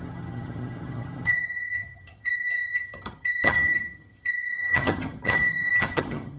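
Emerson countertop microwave humming steadily while it runs, stopping about a second in as the timer hits zero, then sounding its end-of-cycle alert: five loud, high-pitched beeps, each about half a second, about one a second. Clicks and knocks from the door handle come between the beeps.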